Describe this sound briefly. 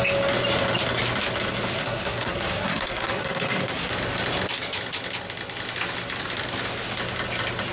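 KONE-modernised passenger elevator car travelling up at speed through its express zone. A steady low hum runs under constant fine rattling and ticking from the moving car.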